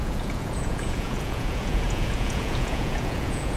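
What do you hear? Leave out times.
Steady rush of flowing water, like a stream.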